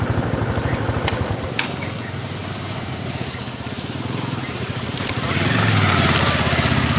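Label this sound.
vehicle engine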